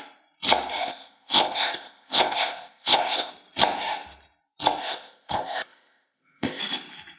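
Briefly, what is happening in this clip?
Chef's knife chopping fresh coriander on a bamboo cutting board.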